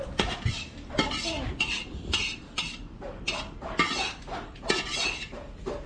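A metal utensil scraping and clinking against a cooking pot as food is stirred: a quick, uneven series of knocks and scrapes.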